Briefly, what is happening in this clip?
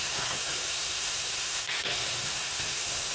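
Chopped red onion and garlic sizzling in oil in a nonstick frying pan, with a steady hiss, while a wooden spatula stirs them, scraping and knocking against the pan in irregular clicks.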